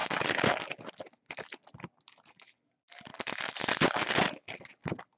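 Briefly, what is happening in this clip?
Foil wrappers of 2016 Contenders football card packs being torn open and crumpled by hand, in three long bouts of crinkling with short rustles and taps between.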